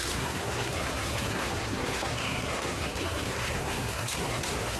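Steady sea ambience: a continuous wash of waves, with a few faint clicks scattered through it.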